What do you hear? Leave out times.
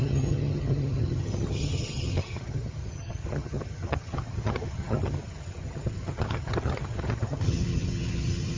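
Metro-North M8 electric multiple-unit train running past on the elevated track.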